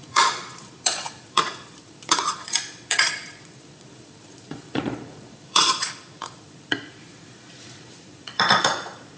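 Steel spoon clinking and scraping against a ceramic bowl and a clay cooking pot while thick ground coconut-and-curd paste is scooped into the pot: a series of sharp clinks and taps, with a longer scrape near the end.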